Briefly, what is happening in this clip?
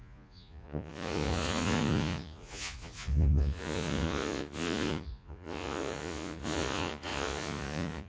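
A stick of chalk scraping across a chalkboard-painted car hood as letters are written.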